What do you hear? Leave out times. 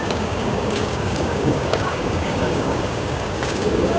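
A car burning, the fire crackling steadily with scattered sharp pops from inside the vehicle.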